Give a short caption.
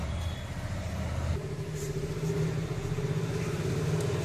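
A motor vehicle engine running steadily.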